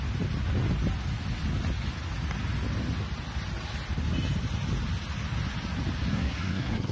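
Wind buffeting the microphone: a gusty low rumble with a steady hiss over it.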